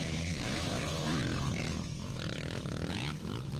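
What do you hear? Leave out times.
Several motocross dirt bikes racing on a dirt track, their engines revving up and down in pitch over and over as the riders accelerate, shift and take jumps.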